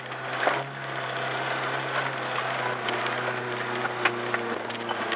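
Off-road vehicle's engine running steadily at low revs, heard from inside the cab, with scattered knocks and cracks as it crawls over a rutted, leaf-covered dirt track. The engine note gains a higher tone about halfway through.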